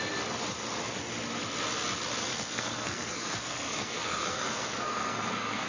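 Piston engine of a replica SE5a biplane flying overhead, a steady drone heard against a loud even noise.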